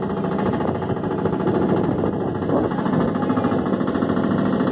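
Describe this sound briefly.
Motor of a small wooden boat running steadily under way, a continuous even drone with a fast, regular pulse.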